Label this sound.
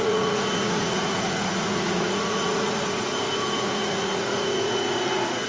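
vacuum cleaner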